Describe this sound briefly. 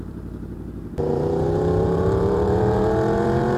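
Yamaha MT-10's crossplane inline-four engine heard from the rider's seat.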